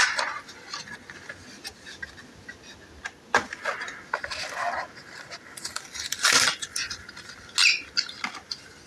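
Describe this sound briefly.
Small electric motor's packaging being opened by hand: irregular crinkles, clicks and tearing of plastic and cardboard.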